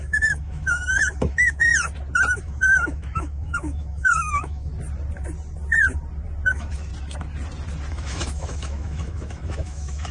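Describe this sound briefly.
18-day-old puppies whimpering while they nurse at their mother's teats.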